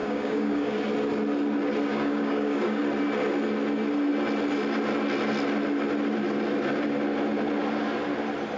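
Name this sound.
engine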